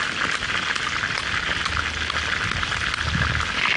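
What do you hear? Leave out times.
A stone mortar and pestle pounding red chillies.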